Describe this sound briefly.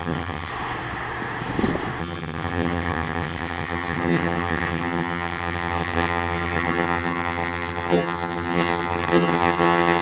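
Freight train wagons rolling slowly over the rails.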